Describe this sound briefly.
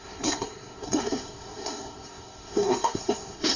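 Handling noise of a disposable plastic glove and paper: a few sharp clicks and short crinkling rustles.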